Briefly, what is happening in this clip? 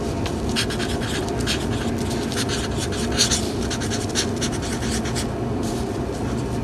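Marker pen writing on paper: faint, irregular scratchy strokes of the tip as a word is written out letter by letter.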